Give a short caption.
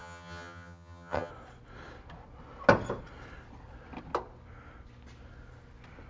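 Scattered small metal clicks and clunks from a Foxbody Mustang hood and its hinge as a hood bolt is worked in by hand.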